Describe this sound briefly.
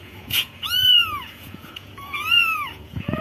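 A litter of young kittens mewing over and over.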